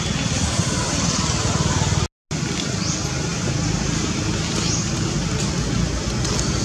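Steady outdoor background noise with a low rumble, like distant road traffic, and a few faint high chirps. The sound cuts out for a moment about two and a half seconds in.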